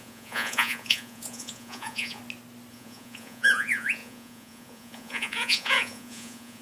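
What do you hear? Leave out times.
Budgerigar giving short warbling chirps while it beaks and pushes a plastic lattice ball toy, with clicks and rattles from the ball in between.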